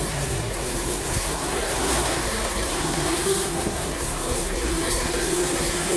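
Automatic rotary bread-baking machine running while it heats up: a steady mechanical rush with a faint constant hum.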